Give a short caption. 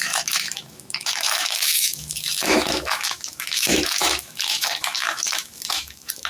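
Plastic biscuit wrappers crinkling and rustling as the packets are handled.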